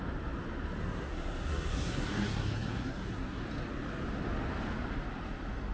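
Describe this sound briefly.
Road traffic passing on a city street: cars and a motorcycle driving by over a steady low rumble.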